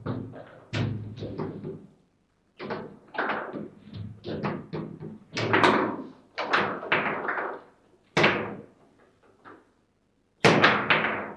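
Table football being played: a rapid series of sharp knocks and clacks as the ball is struck by the plastic figures and the rods hit the table, with two brief pauses in the play.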